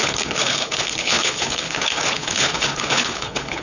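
Plastic Flamin' Hot Cheetos chip bag crinkling as it is handled, a dense run of quick crackles.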